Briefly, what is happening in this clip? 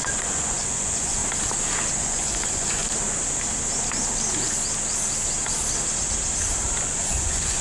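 Steady high-pitched drone of insects in grassland, with a few faint sharp ticks scattered through it.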